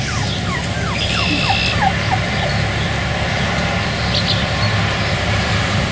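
Beagle puppy whimpering: a quick run of short, high, falling whines, about three a second, that stops about two seconds in, over a steady low hum.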